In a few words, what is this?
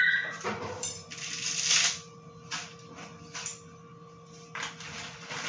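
squeal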